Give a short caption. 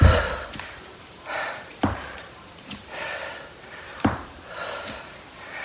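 A person doing reverse lunges with a knee drive.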